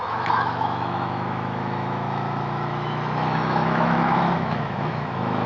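Harley-Davidson Road Glide's Milwaukee-Eight 117 V-twin running steadily on the move, with road and wind noise.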